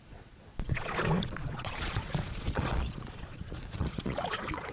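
Small boat on the water: splashing with knocks and clicks against the hull, starting suddenly about half a second in, and a short squeak that dips and rises in pitch near the end.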